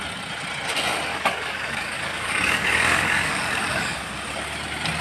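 Mahindra tractors' diesel engines running under load as one tractor pulls another, bogged down with its rotavator, out of deep mud. There is a single short knock about one and a half seconds in, and the engine noise grows louder a little after halfway.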